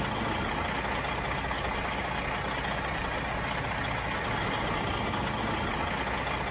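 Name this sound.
truck engine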